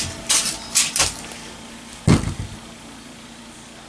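Light taps and clicks of clay and tools being handled on a craft tabletop, then one heavier thump a little over two seconds in, as of a lump of polymer clay set down on the cutting mat.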